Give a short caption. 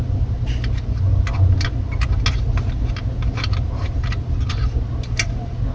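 Light, irregular plastic clicks and taps as the keypad circuit board of an Intelbras TDM300 telephone is handled and pressed into its white plastic housing during reassembly, over a steady low hum.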